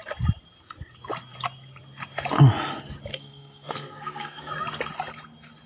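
Spinning reel being cranked to wind in a small hooked fish: a faint steady whir with scattered small clicks of the reel and handling. A short, low, falling vocal sound comes about two and a half seconds in.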